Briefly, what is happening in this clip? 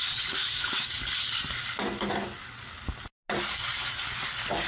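Fried chicken pieces sizzling in an oyster-sauce glaze in a frying pan while being stirred and turned. The sizzle swells and fades as the pieces are moved.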